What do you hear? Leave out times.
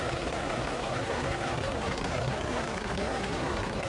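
Pulse jet engines running flat out, their tubes glowing red-hot: a continuous, very loud, rough buzzing blast with a steady tone running through it.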